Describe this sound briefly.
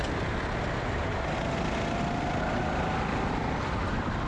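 Go-kart engine heard from the kart itself, its note climbing slowly down the straight and dipping several times, over heavy wind rumble on the microphone.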